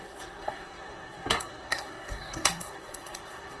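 Table clatter while eating a seafood boil: a few scattered sharp clicks and knocks, the loudest about one and a half seconds in.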